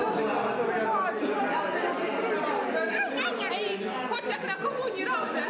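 Crowd chatter: many people talking at once in overlapping conversations, with a few high, rising voices past the middle.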